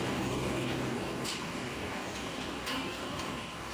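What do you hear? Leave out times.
Steady machinery hum with scattered metal clicks and knocks.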